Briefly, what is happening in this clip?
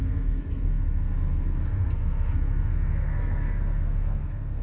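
Inside a moving double-decker bus: a steady low engine and road rumble.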